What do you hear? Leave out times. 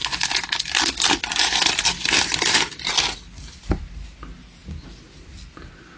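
Foil wrapper of a Magic.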